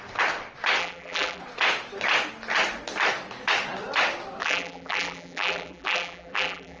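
Concert audience clapping in a steady, even rhythm, about two claps a second, each clap trailing off briefly in the hall.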